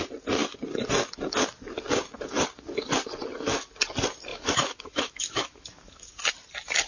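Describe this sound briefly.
Close-miked crunching and chewing of ice chunks coated in green powder: a dense, continuous run of sharp, crisp cracks as the ice is bitten and ground between the teeth.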